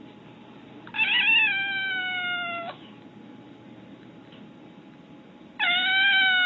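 Domestic cat meowing: two long, drawn-out meows a few seconds apart, each sliding slowly down in pitch, the first wavering at its start.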